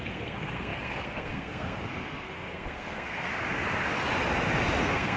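Sea surf washing on the beach, a steady rush that swells louder in the second half, with wind rumbling on the microphone.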